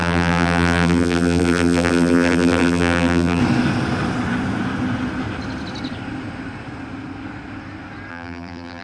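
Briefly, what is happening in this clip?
Two double-deck regional-express trains pulling out side by side, with the rumble of wheels on rails and a steady hum.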